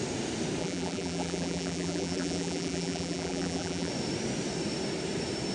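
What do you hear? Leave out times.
Steady running noise of a trash-screen cleaner (the inflow facility's debris remover), with a thin high whine that slowly wavers up and down in pitch.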